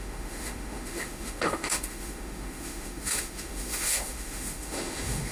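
Metal hand tools clinking and clacking against a tiled floor as they are picked up and put down: a few separate knocks, the loudest two close together about two seconds in.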